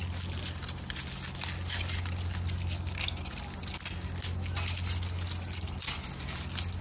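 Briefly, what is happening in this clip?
Lower leaves being pulled and torn off the base of a pineapple crown by hand: a string of short tearing snaps and crackles, over a steady low hum.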